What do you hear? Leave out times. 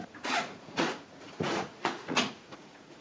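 Household handling noises, like things being put away while tidying: an irregular run of short knocks, scrapes and rustles.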